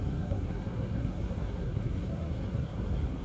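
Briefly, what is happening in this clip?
Jet airliner taxiing, heard from inside the cabin as a steady engine rumble.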